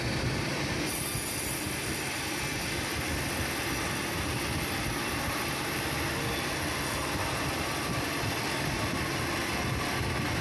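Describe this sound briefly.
A sawmill bandsaw ripping a slab from a sonokeling (Indonesian rosewood) log carried on a rail-mounted carriage.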